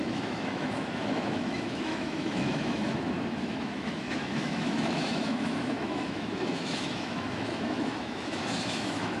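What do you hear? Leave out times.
Trailer-on-flatcar freight train rolling past close by: a steady rumble of steel wheels on rail.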